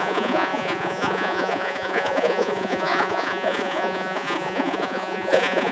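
Background chatter: several people talking at once, steady and unclear, with no single voice standing out.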